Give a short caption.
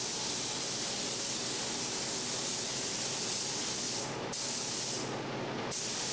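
Gravity-feed paint spray gun hissing steadily as it lays down black single-stage paint.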